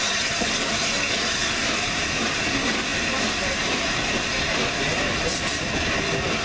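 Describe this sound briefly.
Steam-hauled passenger train running along the track, heard from an open carriage window: a steady rush and rattle of the carriage on the rails.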